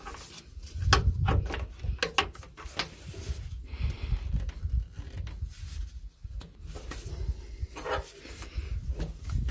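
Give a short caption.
Irregular clicks, taps and rubbing as air brake lines and fittings are handled and reconnected on a truck's air valve, over a low rumble.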